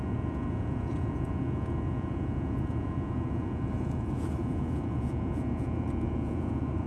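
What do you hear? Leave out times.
Cabin noise of a Boeing 737-800 in the climb: a steady roar from its CFM56-7B turbofan engines and the rushing air, with several steady whining tones from the engine fans over it. A few faint ticks come through here and there.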